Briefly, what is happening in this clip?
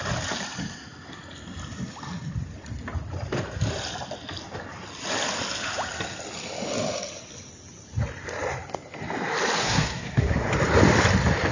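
Water rushing and splashing along the hull of a small sailing dory moving through a choppy swell, with wind buffeting the microphone.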